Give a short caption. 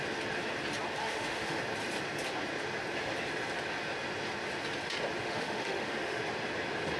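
Steady interior noise in the upper-deck cabin of an E4 series Max double-decker Shinkansen: an even rumble and hiss with a faint hum. A few sharp clicks and knocks break through it.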